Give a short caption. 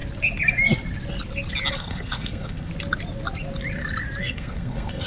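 Birds chirping.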